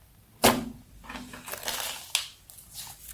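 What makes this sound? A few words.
slime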